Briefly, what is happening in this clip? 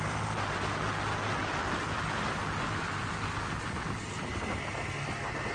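Snowmobile engine running while under way, its note changing as the speed varies, over a steady rush of wind and track noise.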